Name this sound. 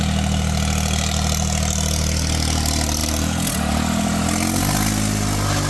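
tractor engine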